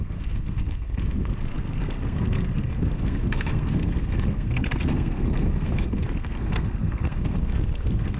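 Mountain bike descending a dirt forest trail at speed: a steady rumble of wind buffeting the action-camera microphone and tyres rolling over dirt, broken by scattered sharp clicks and rattles of the bike over roots and stones.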